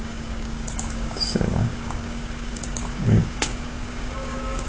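Computer mouse clicking several times, short sharp clicks a second or so apart, with a few short low thuds between them over a faint steady hum.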